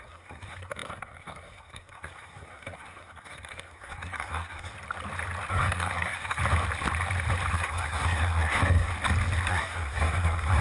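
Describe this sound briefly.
Rushing, splashing water as a kayak surfs waves, heard close on a deck-mounted camera that is sprayed and swamped, with a heavy low rumble of water and wind buffeting the microphone.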